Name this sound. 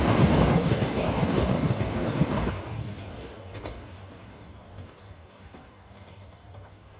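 train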